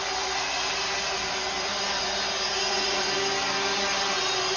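Steady hockey-arena din just after a goal, an even wash of noise with a few faint held tones underneath.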